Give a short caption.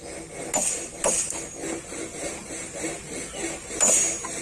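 Hammer striking a wood chisel, chopping out a notch in a block of reddish hardwood for a timber joint: sharp knocks in short irregular runs.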